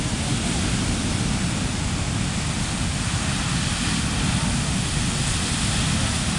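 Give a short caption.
Heavy storm surf breaking and washing up the beach in a steady wash of noise, with wind rumbling on the microphone.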